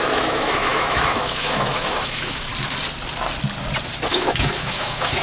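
Boat's coiled washdown hose spraying water in a steady hiss over two swordfish lying on the deck.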